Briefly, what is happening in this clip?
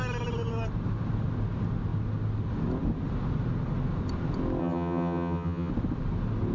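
Cabin sound of a Ford Fiesta ST Mk8 at motorway speed: a steady low drone from its 1.5-litre turbocharged three-cylinder engine, mixed with tyre and wind noise, as the car eases from about 165 to 150 km/h.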